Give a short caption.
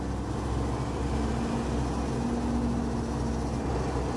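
Compact excavator's diesel engine running steadily while the boom and bucket with thumb are worked.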